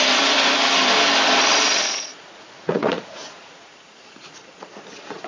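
Bench drill press boring a hole through a steel angle, running steadily and stopping about two seconds in. Then a sharp clack and a few light clicks as a plastic tool case is handled and opened.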